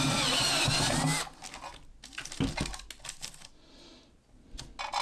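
Cordless drill with a step drill bit cutting through the steel trunk lid hinge to open the hole to a quarter inch, running steadily for about two seconds and then stopping abruptly. A few light knocks follow as the drill and hinge are handled.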